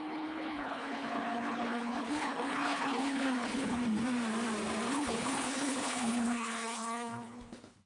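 Renault Clio S1600 rally car's 1.6-litre four-cylinder engine at high revs as the car approaches and passes, its pitch wavering up and down with the throttle through the bends. The sound cuts off suddenly near the end.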